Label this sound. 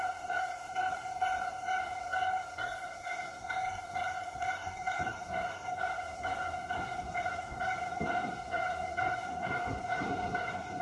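level crossing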